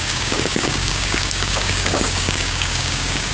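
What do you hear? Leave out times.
Steady rain falling.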